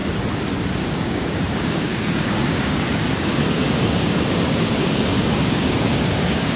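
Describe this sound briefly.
A broad waterfall pours over a rock ledge, and its water rushes and churns through the rocks below in a steady, loud rush.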